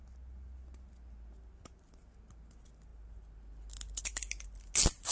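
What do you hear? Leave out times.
Plastic shrink-wrap being cut and torn off a plastic toy capsule, crinkling and ripping in several bursts.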